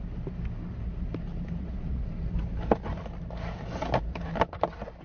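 Low steady vehicle rumble, with a few sharp clicks and crackles from eating and handling food in the second half.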